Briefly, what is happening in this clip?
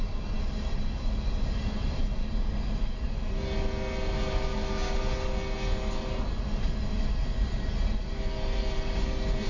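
CSX freight locomotive's air horn sounding two long blasts, each a chord of several steady notes.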